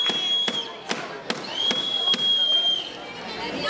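A protest crowd with two long, steady blasts on a high-pitched whistle, one at the start and a longer one from about two seconds in. Sharp cracks beat through it about two to three times a second. Voices rise into a chant near the end.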